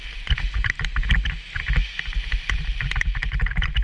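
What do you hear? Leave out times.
Alpine skis running fast over groomed snow: a continuous scraping hiss of the edges and bases, with wind buffeting the mounted camera's microphone.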